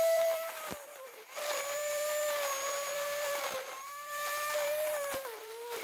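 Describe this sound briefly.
High-current DC motor spinning a fishing-line grass cutter, whining at a high pitch that sags and recovers again and again as the line bites into grass.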